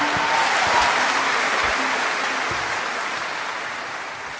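Audience applauding at the end of a concert piece, the clapping fading out toward the end.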